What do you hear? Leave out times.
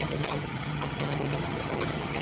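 Epson L8050 six-colour inkjet photo printer printing.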